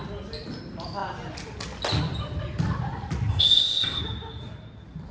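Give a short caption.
Indoor volleyball rally echoing in a gym: players' voices calling out and sharp hits of the ball.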